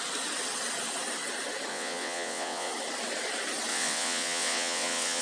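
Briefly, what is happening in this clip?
Steady rushing of a river in flood.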